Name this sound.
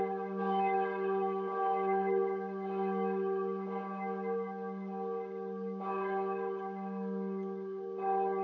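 church bell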